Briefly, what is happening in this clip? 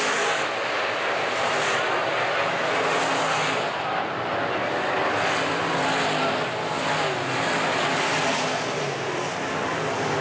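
A field of IMCA Modified dirt-track race cars with V8 engines running hard around the track. Their engines rise and fall in pitch as the cars pass one after another, and the sound is loud and continuous.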